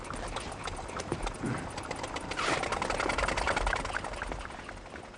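Small moped engine putt-putting with a fast, even ticking. It grows louder about halfway through, then fades away as the moped rides off.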